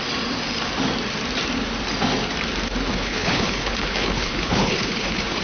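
Landpack KT-350D horizontal pillow-pack flow-wrapping machine running, a steady mechanical whir from its conveyor and film-wrapping section with light, irregular clicks. A low hum joins about one and a half seconds in.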